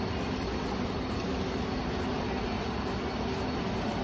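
Loud, steady din of a busy warehouse store's checkout area: a dense, rumbling background noise with no single clear event.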